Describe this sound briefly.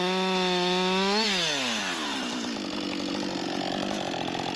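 Husqvarna 562 XP two-stroke chainsaw blipped from idle.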